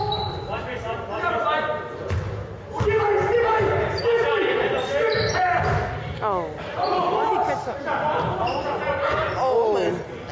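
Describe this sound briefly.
A basketball dribbled and bouncing on a hardwood gym floor during a game, under players' and spectators' voices that echo through a large gymnasium.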